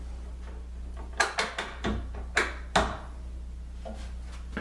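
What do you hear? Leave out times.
Scattered clicks and knocks of bar clamps being handled and tightened, metal clamp heads and wood knocking, as glued baltic birch plywood strips are clamped into a ring, over a low steady hum.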